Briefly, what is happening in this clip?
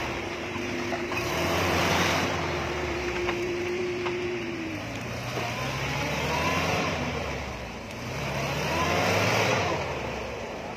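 Daihatsu Rocky 4x4's engine revving hard in three surges as it churns through deep mud, each surge carrying a rush of noise from the spinning mud-terrain tyres.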